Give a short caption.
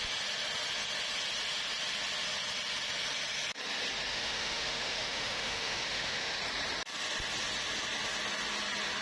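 Band sawmill machinery running steadily with a low engine hum, broken off abruptly a few times.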